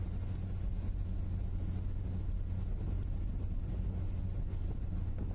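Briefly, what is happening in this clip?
Steady engine and road noise heard from inside a vehicle's cab travelling fast on a highway: a strong low rumble under a constant high hiss.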